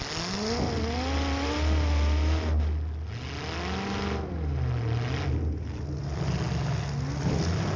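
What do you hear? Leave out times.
Demolition derby car's engine revving up and falling back again and again as it drives, heard close from the hood. Several sharp bangs of metal crashing on metal from hits are scattered through.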